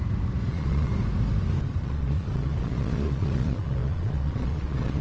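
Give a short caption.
ATV engine running steadily under way, heard from on board the rider's own quad.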